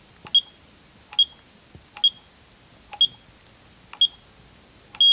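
Icare rebound tonometer taking six readings on an eye: each time the probe fires there is a faint click and a short high beep, about one a second. The sixth beep is longer and marks the end of the six-reading series.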